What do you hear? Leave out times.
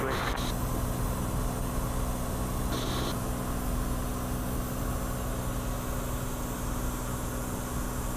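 Cirrus SR20's single piston engine and propeller drone steadily in cruise flight, heard from inside the cockpit as an even low hum.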